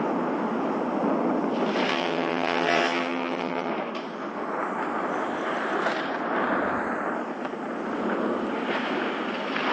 Soundscapes > Nature
Thunder & Lightning Storm
Field Recording of severe weather, thunder & Lightning.
Rain, Lightning, Field-recording, Storm, Thunder-storm, Weather